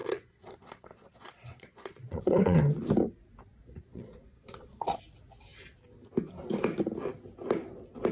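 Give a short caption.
Close chewing and crunching of cornstarch chunks in the mouth, a steady run of many small crackly crunches.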